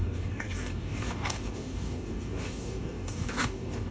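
Soft rustles and a few light taps of toasted hot dog buns being picked up from a griddle and set down on a plate, over a low hum that fades about half a second in.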